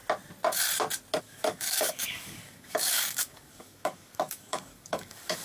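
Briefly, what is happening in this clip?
A knife blade cutting and scraping through raw pumpkin.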